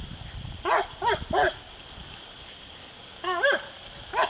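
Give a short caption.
German Shepherd puppy giving short, high whining yips.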